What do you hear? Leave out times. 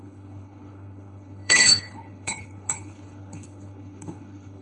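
Metal spoon clinking against a glass mixing bowl while stirring salt into crumbled cheese.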